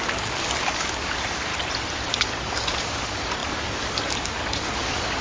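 Steady wash of shallow water on a shingle beach, with a few faint light ticks over it.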